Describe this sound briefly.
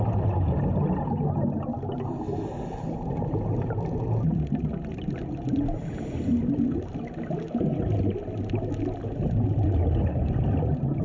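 Muffled, steady rushing water noise recorded underwater.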